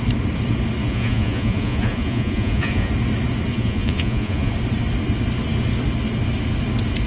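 Steady low background rumble, with a few faint light clicks as a small diecast car is handled in the fingers.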